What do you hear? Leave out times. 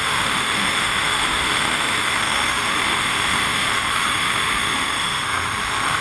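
Jet ski running at speed: a steady engine drone under loud rushing wind and water noise.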